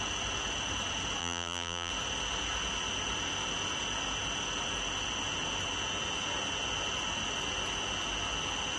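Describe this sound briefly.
Spring compression testing machine running as its platen slowly lifts off a released spring: a steady high-pitched electrical whine over a low hum.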